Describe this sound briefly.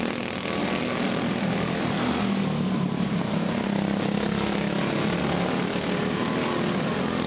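Quarter midget race cars' small single-cylinder Honda engines running together at race pace in a steady drone, swelling and dipping slightly as the cars circle the track.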